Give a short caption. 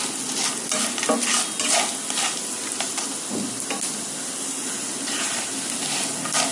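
Urad and chana dal with mustard seeds and curry leaves sizzling in a little oil in a nonstick pan, being lightly fried until reddish while stirred with a plastic spatula.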